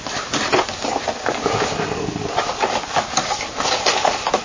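Light, irregular rustling and small clicks as calculator data cables and their packaging are handled and set down.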